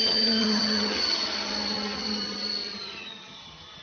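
Electric motor and propeller of an Avios Grand Tundra RC bush plane on a 4S battery, under power on takeoff and climb: a high steady whine over a propeller hum. It is loudest about half a second in, then its pitch and loudness fall from about two and a half seconds in.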